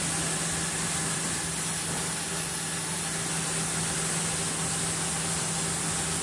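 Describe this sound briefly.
Large log band saw at a camphor log, running steadily with a low hum under a loud hiss.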